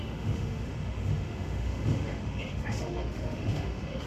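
A high-speed glass-front observation elevator rising, with a steady low rumble from the moving car. Faint voices of the other riders come through now and then.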